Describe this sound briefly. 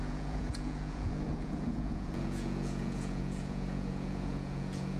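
Small gasoline engine running steadily, its pitch shifting slightly a couple of times, with light metallic tool clicks over it.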